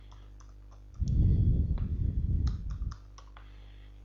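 Computer keyboard typing: irregular key clicks as code is typed. From about a second in, a louder low rumble lasts about two seconds under the clicks.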